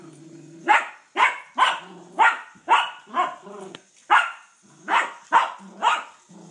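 Small dog barking repeatedly at a toy train, about a dozen sharp barks roughly every half second, with a lower, longer sound between several of them.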